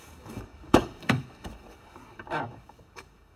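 A few sharp knocks and clicks, the loudest about half a second in, then a second one just after.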